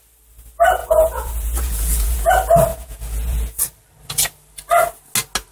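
A dog barking: two pairs of short barks, then a single bark near the end, with a few sharp clicks in between.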